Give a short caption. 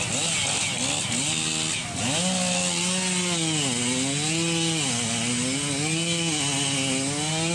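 Chainsaw cutting through lake ice.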